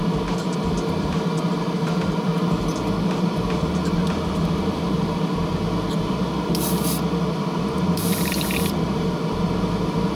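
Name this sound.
airbrush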